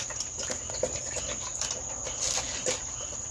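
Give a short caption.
Dog eating dry kibble from a stainless steel bowl: irregular crunching and clicks of teeth and food against the metal. A steady high cricket trill runs behind it.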